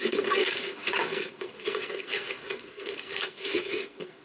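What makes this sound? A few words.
pot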